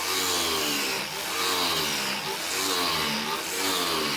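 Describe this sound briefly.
Electric angle grinder with a sanding disc grinding a wooden axe handle blank to shape. The motor runs continuously, its pitch dipping and recovering over and over as the wood is pressed against the disc and eased off.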